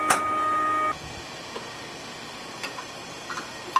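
Space shuttle toilet trainer's suction fan running with a steady whine, which cuts off suddenly about a second in. A few light clicks follow, the sharpest near the end.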